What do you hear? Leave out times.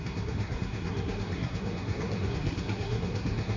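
Belt-driven 5 HP double-piston air compressor, powered by a 3 HP single-phase Crompton electric motor, running steadily with a fast, even pulsing beat.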